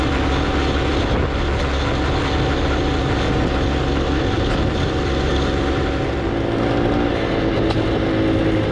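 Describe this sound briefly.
Vintage Hodaka motorcycle's single-cylinder two-stroke engine running under way, heard from on the bike.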